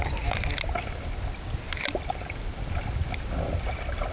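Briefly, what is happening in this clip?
Muffled water sloshing around a submerged camera, a low murky rumble with a few sharp clicks and knocks against the camera.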